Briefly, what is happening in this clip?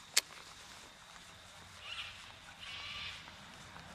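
Handling sounds of lure fishing from a plastic kayak: a fishing reel being wound in, with scattered light clicks and knocks and a few duller thumps on the hull.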